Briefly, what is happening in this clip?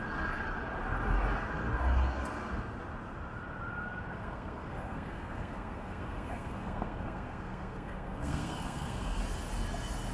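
City street traffic: vehicles passing on a busy street, swelling and fading.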